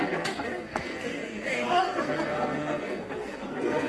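Speech only: several voices talking at once.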